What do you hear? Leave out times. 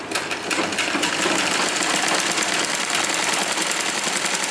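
Sewing machine stitching along a narrowly folded sleeve hem of a blouse.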